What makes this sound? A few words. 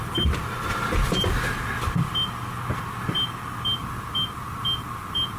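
camera self-timer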